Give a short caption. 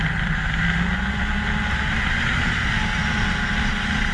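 2014 Ski-Doo MXZ 600 snowmobile engine running steadily while riding at low speed.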